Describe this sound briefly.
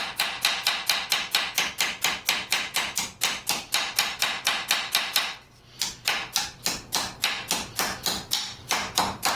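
Small hammer tapping rapidly on a metal strip laid over a bench-vise jaw, bending it to shape as a soft jaw.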